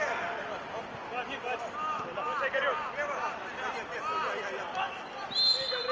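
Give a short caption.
Players' scattered shouts and calls across a small-sided football pitch.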